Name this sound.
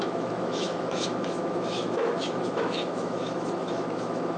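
hand handling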